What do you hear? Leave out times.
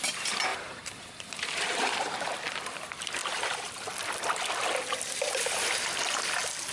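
Butter and a burger patty sizzling in a frying pan on a portable gas stove, with scattered clicks and scrapes from a knife and tongs, over a steady hiss.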